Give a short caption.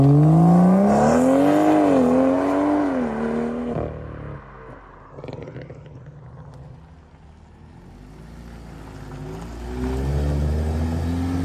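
Cars accelerating away one after another.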